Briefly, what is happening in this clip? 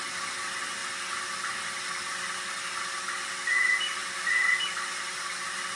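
RCA 3700F cassette deck's tape transport running: a steady mechanical whir from the drive motor, belt and capstan flywheel.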